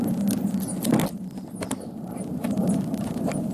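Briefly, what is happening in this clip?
Small clicks and taps of metal and plastic parts as a screwdriver pushes an electric motor's carbon brushes aside and the armature is fitted back into its housing.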